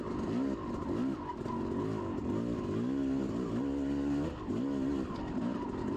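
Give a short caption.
Dirt bike engine being ridden off-road, revving up and down continuously.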